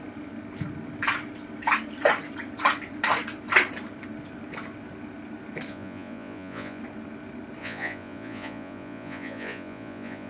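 Cuvier's dwarf caiman biting and shaking its prey. A quick run of short, sharp noises comes from about one to three and a half seconds in, then fainter ones follow at intervals.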